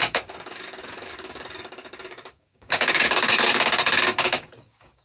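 Hand-cranked ratchet winch clicking rapidly as it winds in the strap that pulls a roll-off observatory roof open. It comes in two bouts, the second louder, and stops about four and a half seconds in.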